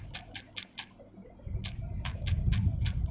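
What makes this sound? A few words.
phone keyboard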